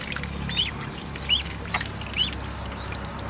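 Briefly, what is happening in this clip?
A brood of ducklings peeping.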